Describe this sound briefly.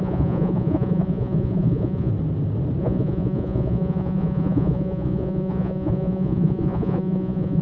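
Maxi-scooter engine running under way, its pitch rising and falling again and again as the throttle is opened and eased off.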